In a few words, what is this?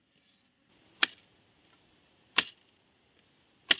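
bamboo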